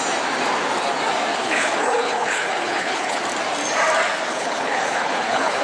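Small dogs giving a few short yaps over the steady chatter of a crowd in a large hall.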